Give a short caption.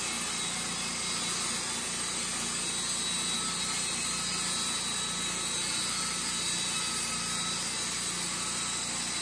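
Portable band sawmill running steadily under load: its engine drives the band blade as it cuts lengthwise along a log.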